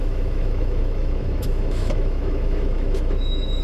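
Semi-truck's diesel engine running steadily in neutral, heard from inside the cab, with a few faint clicks. A faint high tone comes in near the end.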